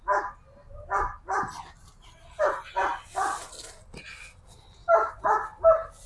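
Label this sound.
dog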